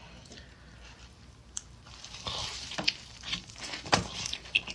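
Biting into and chewing an extra-crispy fried chicken tender sandwich with coleslaw on toast: crunching and crackling bites with scattered sharp crunches, starting about two seconds in after a quiet moment.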